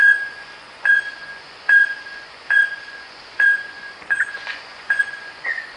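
Wahlberg's epauletted fruit bat calling: a steady series of short, sharp pinging notes, each held briefly, repeating a little faster than once a second. A few extra notes overlap around two-thirds of the way through.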